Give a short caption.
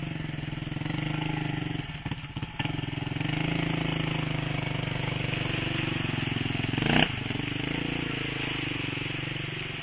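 Quad bike (ATV) engine running and revving as it pushes through deep mud and water, its pitch rising and falling under throttle.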